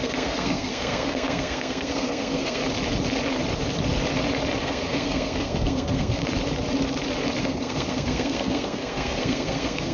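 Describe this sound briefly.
Electric unicycle rolling over a gravel path: a steady gritty crunch and hiss of the tyre on loose gravel, with a steady low hum underneath.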